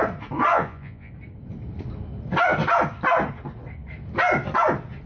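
Chihuahua barking at a toy it cannot reach: seven short barks in groups of two, three and two.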